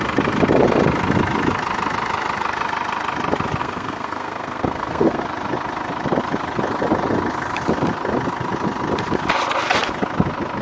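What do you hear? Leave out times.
Old grey tractor's engine idling steadily.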